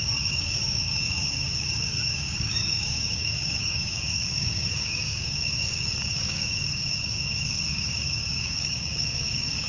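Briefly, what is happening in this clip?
Insects droning steadily in the forest: one continuous high-pitched whine, unbroken throughout, over a faint low background rumble.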